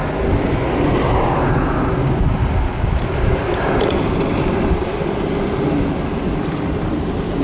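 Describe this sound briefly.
Ride noise from a Zero 10x electric scooter under way: wind buffeting the microphone and a steady rumble from the tyres on the pavement.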